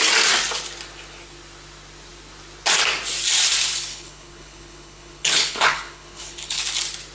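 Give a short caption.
Granulated sugar shaken out of a paper bag into a ceramic bowl in four short pours, each starting with a sudden patter of crystals on the bowl and trailing off, as it is weighed out a little at a time.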